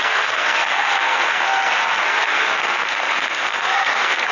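Crowd applause: a dense, steady clapping.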